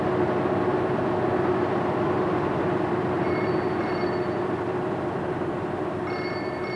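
A telephone ringing in a double ring-ring pattern, starting about halfway through and coming again louder near the end, over a steady droning hiss.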